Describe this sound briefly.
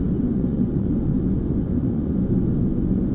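Steady low drone inside an airliner cabin in flight: engine and airflow noise heard from a window seat.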